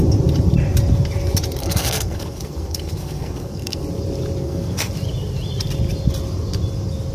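Split wooden kindling being packed by hand into a stainless steel wood gas stove: sticks knocking and scraping against each other and the metal can, in scattered sharp clicks with a longer scrape about one and a half seconds in.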